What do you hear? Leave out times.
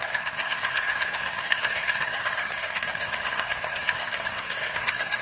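Homemade steam turbine running: a CD rotor spun by the steam jet from a candle-heated drink-can boiler through a syringe nozzle. It makes a steady, fast mechanical buzz with a high, even whine.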